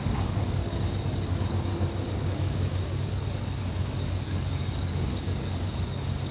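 Steady high-pitched insect chorus, held at one pitch, over a steady low hum.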